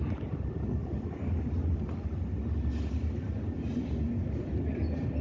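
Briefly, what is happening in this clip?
Loud, steady low rumble on a cruise ship's open deck.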